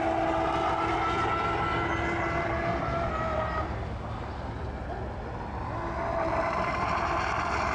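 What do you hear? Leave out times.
BlackJack 29-inch RC speedboat's brushless motor running at speed on a 4S battery, a high-pitched whine with spray.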